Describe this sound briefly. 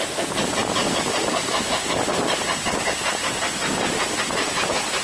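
Steam locomotive No. 4, an ex-NCC class WT 2-6-4 tank engine, chuffing faintly in the distance as it approaches.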